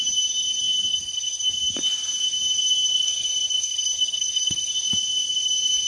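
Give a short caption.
A steady, high-pitched chorus of insects, probably crickets, drones without a break. Faint clicks and rustles come at scattered moments as the bean vines are handled.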